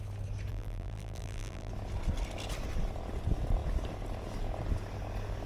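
Wind buffeting the microphone of a camera riding on a moving bicycle, heard as a low rumble over the hiss of tyres rolling on asphalt. The rumble swells in gusts from about a third of the way in and is loudest around the middle.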